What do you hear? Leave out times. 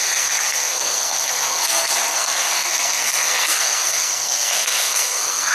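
Insects chirring steadily in one high, unbroken tone, with scattered rustles and snaps of leafy stems being pulled up and handled.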